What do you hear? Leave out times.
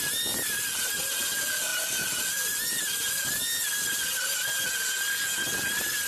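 Handheld electric disc sander running against a wooden plank: a steady high whine that dips slightly in pitch a few times.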